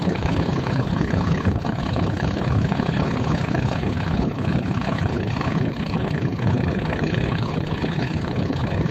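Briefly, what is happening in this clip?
Motorcycle engine running steadily while riding, mixed with heavy wind and road rush on the microphone.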